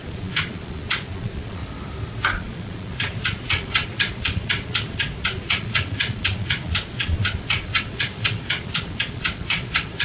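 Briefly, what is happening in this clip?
Relays in a homebuilt relay computer's sequencer clicking as it is clocked through, each click a sharp, dry snap.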